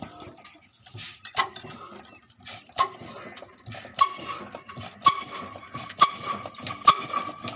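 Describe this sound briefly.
Scattered metal clicks and knocks as an old flywheel diesel engine is handled and readied for starting.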